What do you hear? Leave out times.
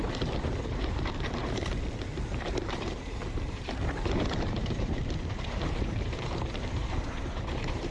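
Mountain bike riding fast down a dry dirt trail.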